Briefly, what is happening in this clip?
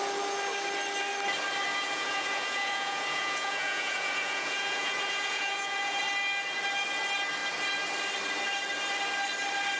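Multi-spindle four-axis CNC wood carving machine running, its router spindles whining steadily at several pitches as the bits carve a row of turning wooden workpieces.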